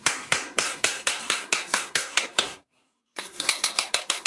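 Rubber mallet tapping fast and evenly, about five or six blows a second, on a Tap N Go laminate plank to knock its click-lock joint down and together, with a short break about two and a half seconds in.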